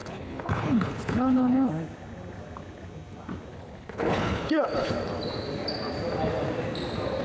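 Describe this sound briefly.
Basketball game sounds in a gymnasium: a ball bouncing on the hardwood floor and sneakers squeaking in short, high chirps, with spectators' voices.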